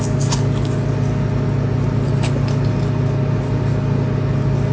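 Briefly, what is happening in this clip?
Knife cutting through raw chicken on a cutting board: faint scattered clicks and taps over a steady low kitchen hum.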